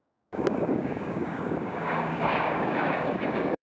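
Aircraft engine noise: a steady rushing drone that starts abruptly about half a second in and cuts off suddenly just before the end.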